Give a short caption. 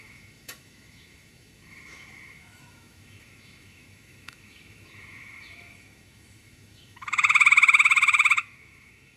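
Tree frog giving its mating call.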